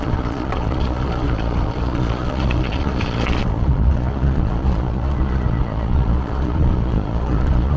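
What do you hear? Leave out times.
Wind buffeting the camera's microphone while riding a mountain bike, over a steady low rumble from the tyres on the road and a faint steady hum.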